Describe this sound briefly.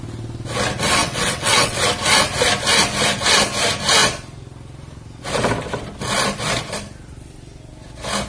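Hand saw cutting across a bamboo pole.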